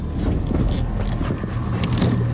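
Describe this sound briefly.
Outboard motor running steadily at trolling speed, a low hum under everything.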